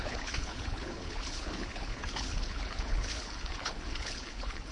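A paddled canoe moving through the water: a steady rush of water along the hull, broken by small splashes from the paddle strokes, with wind rumbling on the microphone.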